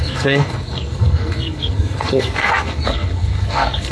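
Chickens clucking, with many short, high peeping calls from chicks and a louder burst of calls about two and a half seconds in.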